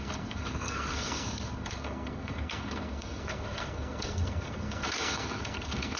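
Electrical wires and a pair of pliers being handled inside a breaker panel: scattered clicks and rattles, with two louder scrapes near the end, over a steady low hum.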